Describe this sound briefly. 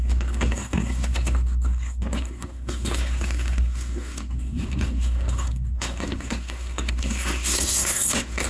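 Packaging of a GoPro Hero 11 being handled and opened by hand.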